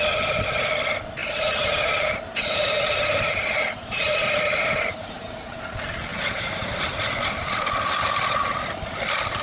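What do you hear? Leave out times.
Wood lathe spinning a workpiece while a turning tool scrapes and cuts the wood, with a steady pitched whine under the scraping.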